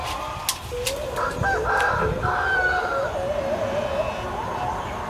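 A rooster crowing once: a long call that starts about half a second in, rises, then wavers as it trails off. A few light clicks sound around it.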